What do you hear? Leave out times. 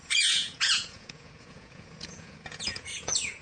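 Rose-ringed parakeet squawking.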